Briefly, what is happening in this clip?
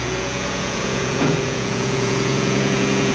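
Garbage truck engine running, with a loud broad rushing noise and a few rises in pitch over it.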